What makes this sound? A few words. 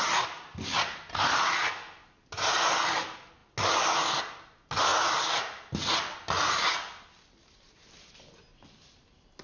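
plastering trowel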